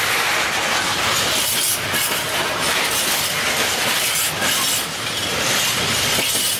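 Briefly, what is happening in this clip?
Container freight wagons rolling past at speed, their steel wheels clattering over rail joints in a steady clickety-clack.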